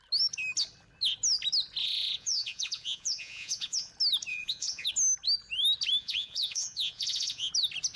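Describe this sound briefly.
A small songbird singing in three long bouts of rapid, sharply falling high notes and trills.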